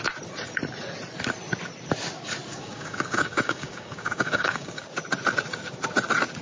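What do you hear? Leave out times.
Knife cutting through pineapple rind and flesh on a wooden board: crisp, crunchy cuts broken by a string of sharp clicks from the blade.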